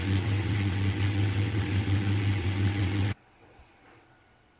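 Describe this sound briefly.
1980 Candy Primato washing machine running.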